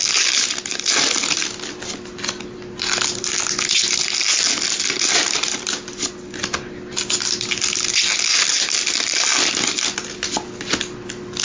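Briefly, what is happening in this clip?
Pokémon trading cards and foil booster-pack wrappers being handled, rustling and crinkling in repeated short bursts over a steady low hum.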